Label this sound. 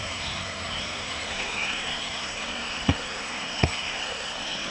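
insects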